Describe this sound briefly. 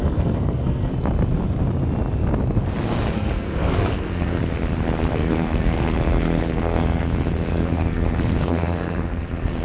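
Wind buffeting a GoPro mounted on an E-flite Valiant 1.3m electric RC plane, over the steady hum of its brushless motor and propeller, whose pitch shifts as the throttle changes.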